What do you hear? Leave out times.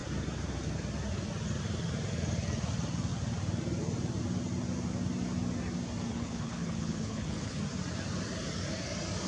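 Diesel engines of hydraulic excavators, a Komatsu PC200 among them, running steadily.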